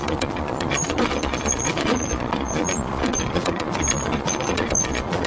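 Canal lock paddle gear being wound with a windlass: rapid metallic clicking of the ratchet and pawl, with short high metallic pings, over a steady rushing noise.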